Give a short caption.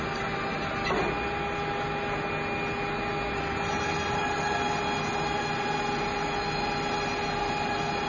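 Sawmill's five-foot circular head saw running with a steady whine and noise as the carriage feeds a large log through it, with a few sharp knocks along the way.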